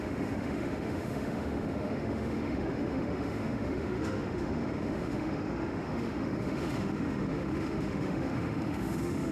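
Steady low rumble of outdoor background noise, even throughout, with no distinct events.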